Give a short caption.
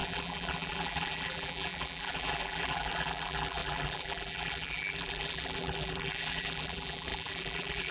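Opticwash eyeglass-cleaning machine running its cycle: a steady hiss of its jets in the chamber.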